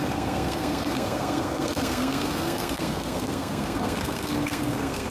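Inmotion V11 electric unicycle being ridden on asphalt: a faint motor whine that rises and falls in pitch as the speed changes, over steady tyre noise, with a few light clicks.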